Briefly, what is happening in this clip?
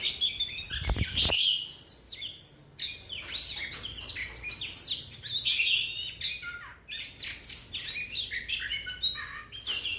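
Caged Oriental magpie-robin singing a long, nearly unbroken run of quick, varied phrases.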